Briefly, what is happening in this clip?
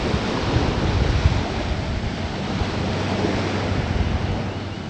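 Wind buffeting the camcorder microphone in uneven gusts over the steady wash of ocean surf.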